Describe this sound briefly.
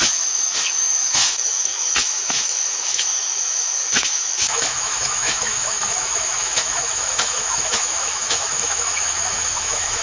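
Steady high-pitched insect chirring, typical of crickets.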